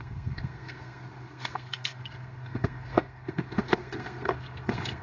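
Handling noise from a camera on its tripod as it is moved and re-aimed: scattered light clicks and knocks over a steady low hum.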